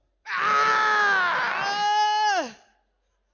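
A man's loud, strained wordless groaning yell, held for about two seconds and dropping in pitch as it dies away. It is a mock strain of effort, acting out trying hard not to get angry.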